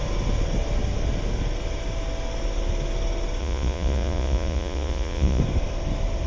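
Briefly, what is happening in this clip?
Electric multiple-unit train standing at the platform, its onboard equipment giving a steady hum with a few held tones, over a low rumble.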